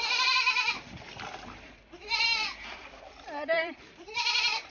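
Goat bleating four times, each call short and wavering, coming about a second or so apart.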